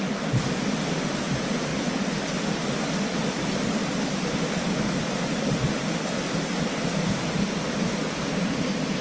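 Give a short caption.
Steady rushing of a small creek's flowing water, with a few brief low thumps.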